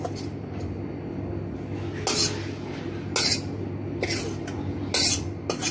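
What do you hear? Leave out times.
Metal spatula scraping and tapping against a metal kadai and a steel bowl while cooked greens are scooped out, giving a long run of sharp, irregular clinks.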